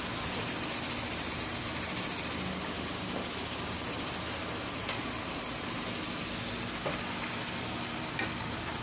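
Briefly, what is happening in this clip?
Steady kitchen noise.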